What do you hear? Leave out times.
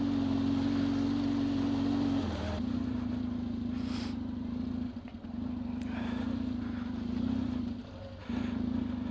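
Yamaha XTZ 750 Super Ténéré's parallel-twin engine running under steady throttle as the bike rides along a rutted dirt track, its note dipping and picking up again briefly a couple of times as the rider eases off and changes gear.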